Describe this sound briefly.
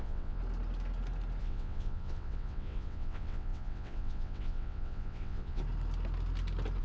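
Log-laden truck's diesel engine running steadily under load as it crawls through mud.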